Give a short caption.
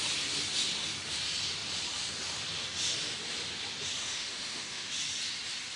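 Steam locomotive moving off with its cylinder drain cocks open.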